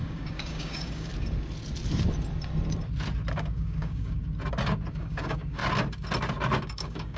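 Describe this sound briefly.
Steel chain and tools clinking and knocking against a Jeep Wrangler's bare front hub and brake rotor as the hub is chained down onto a steel car hood.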